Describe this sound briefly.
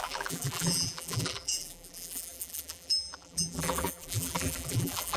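A key rattling and turning in an old door lock.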